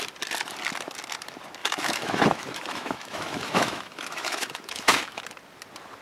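Fabric rustling and crinkling as hands rummage inside a stuffed fabric sack and handle it, with a sharp knock about five seconds in.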